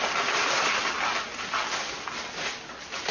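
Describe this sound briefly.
Frozen vegetable pieces clattering into plastic meal-prep containers as a plastic bag of frozen broccoli-and-cauliflower mix crinkles and rustles, a continuous run of small knocks and rustles.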